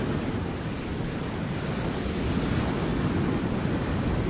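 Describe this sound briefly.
Steady low rumble of wind buffeting the microphone, mixed with the distant roar of ocean surf breaking along the shore.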